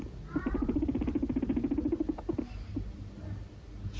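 Guinea pig purring while stroked under the chin: a rapid low pulsing, about fourteen pulses a second, that starts about half a second in with a short rising squeak and lasts nearly two seconds. A low purr like this during petting is the sign of a relaxed, contented guinea pig.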